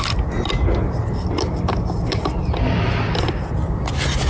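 Plastic sprinkler head being twisted onto the brass threaded fitting of a foam-covered hose neck: a handful of light clicks and scrapes spaced about a second apart, over a low steady rumble.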